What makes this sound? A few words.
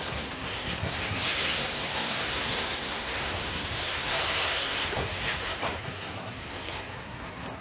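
insulation sheet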